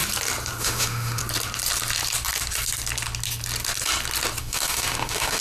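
Wrapper of a 2024 Topps Heritage baseball card pack being torn open and crinkled in the hands: irregular crackling, with one sharper crackle about four seconds in.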